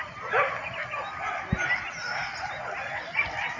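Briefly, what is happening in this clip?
A pack of hunting dogs barking and yelping, many voices overlapping throughout.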